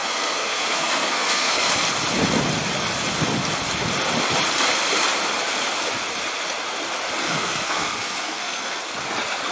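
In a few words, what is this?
wind and waves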